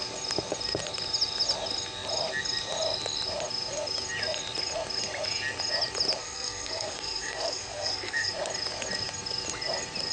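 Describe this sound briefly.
Night chorus of insects and frogs: a steady, pulsing high-pitched insect trill throughout.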